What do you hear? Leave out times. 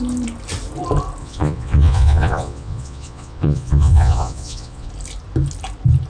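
Wooden spoon stirring moist rice with peas and carrots in a stainless-steel pot: wet scraping with irregular knocks of the spoon against the pot.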